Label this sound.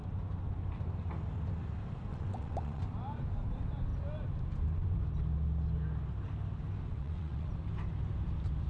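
engine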